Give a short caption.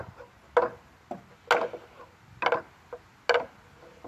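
Hand rings knocking against the wooden pegs of a rig obstacle as a climber swings along, moving one ring to the next peg at a time.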